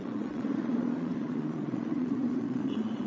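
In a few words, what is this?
road traffic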